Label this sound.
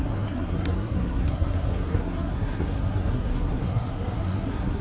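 pickup truck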